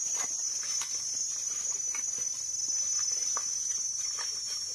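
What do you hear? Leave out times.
A steady high-pitched drone of insects, with footsteps crunching through dry fallen leaves at irregular intervals.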